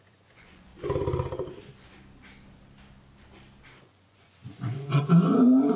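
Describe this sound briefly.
Adult male lion roaring.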